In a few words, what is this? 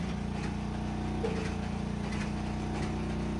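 tractor engine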